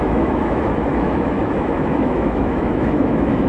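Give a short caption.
Metro train running between stations, heard from inside the carriage.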